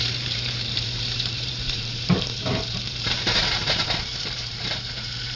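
Diced raw chicken sizzling in hot olive oil in a small saucepan. A few knocks come midway as the pan is moved by its handle on the burner.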